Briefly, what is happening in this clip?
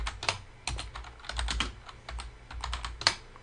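Typing on a computer keyboard: irregular runs of keystroke clicks with short pauses between them, over a faint steady low hum.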